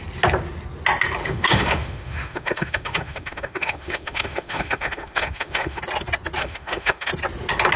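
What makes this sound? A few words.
metal parts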